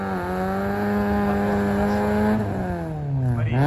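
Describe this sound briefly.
Off-road car's engine held at high revs under heavy load.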